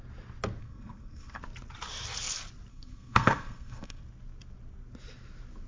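Hands working paint protection film on plastic bumper trim: a few light knocks and clicks, a louder one past the middle, and a brief high hiss about one and a half seconds in.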